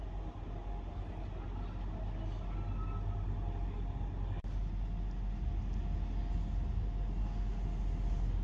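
Class 175 diesel multiple unit running slowly into the platform: a steady low diesel engine rumble with a faint thin whine above it, getting slightly louder.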